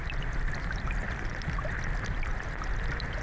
Voverynė, Lithuania, inside the streamlet
Underwater microphone in the streamlet